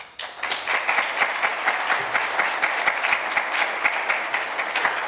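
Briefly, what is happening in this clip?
Audience applauding.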